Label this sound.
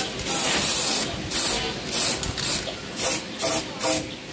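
spray paint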